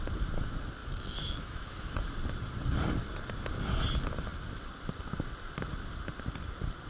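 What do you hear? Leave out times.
Steady rush of water spilling over a low weir dam, with wind buffeting the microphone in an irregular low rumble and scattered faint clicks.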